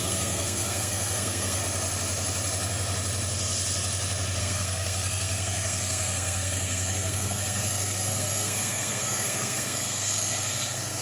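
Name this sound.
passing train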